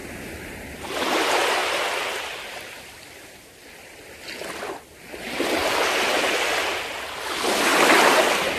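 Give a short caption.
Small, gentle waves lapping and washing up onto a sandy beach.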